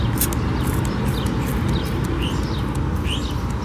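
Spray bottle of car spray detailer misted onto a car hood in a series of quick hissing spritzes, with a few bird chirps behind.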